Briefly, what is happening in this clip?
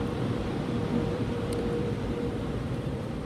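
Car wash dryer blowers running, a steady rush with a constant whine, slowly fading as the car pulls away from the tunnel exit, heard from inside the car.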